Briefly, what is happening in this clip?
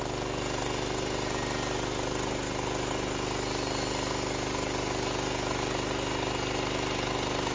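Woodland Mills HM126 portable band sawmill running steadily under load, its gas engine and band blade ripping a board off a squared log cant in one long pass.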